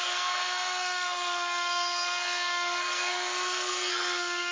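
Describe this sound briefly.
High-speed rotary tool clamped in a homemade copy mill, running with a steady whine while its bit cuts a turning wooden lure blank, with the hiss of wood being milled over it.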